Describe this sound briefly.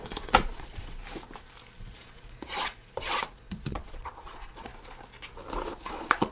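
Panini Select baseball card packs being torn open and their wrappers crinkled as the cards are handled: irregular bursts of tearing and rustling, with no steady sound underneath.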